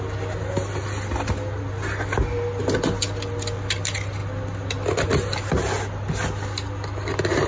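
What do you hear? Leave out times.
Cardboard parcel being opened by hand: a utility knife slitting the packing tape, with irregular clicks, scrapes and knocks of cardboard and paper being handled.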